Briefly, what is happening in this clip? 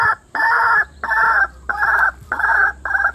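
White-breasted waterhen (ruak-ruak) calling.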